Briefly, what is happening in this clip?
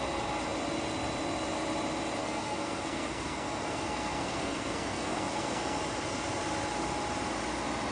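Heavy military truck's diesel engine running steadily while it powers the hydraulic loader crane.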